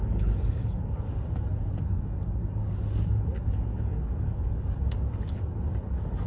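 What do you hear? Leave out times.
Steady low rumble of a car idling, heard inside the cabin, with scattered small clicks and mouth noises of someone eating: chewing a fry and licking his fingers, the cardboard fries box handled.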